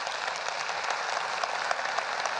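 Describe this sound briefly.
Audience applause, many hands clapping.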